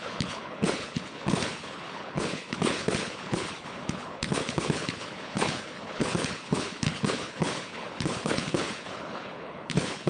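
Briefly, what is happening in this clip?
Professionally fired aerial fireworks display.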